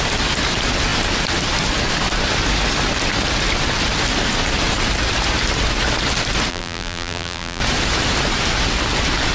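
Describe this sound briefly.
Steady rain falling, an even hiss with scattered individual drops ticking.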